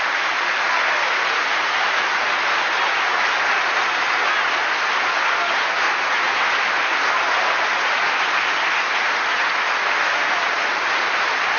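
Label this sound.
applause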